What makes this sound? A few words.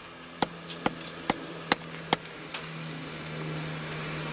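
hammer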